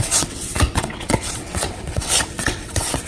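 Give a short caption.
1991-92 Fleer basketball trading cards being flipped through by hand.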